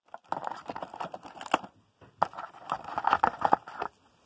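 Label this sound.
plastic packaging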